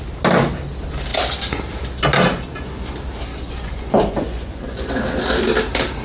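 Black plastic paper spools of a photo printer's paper roll being handled: three soft knocks about two seconds apart as the spools are pulled off the roll and set down, with faint rustling between.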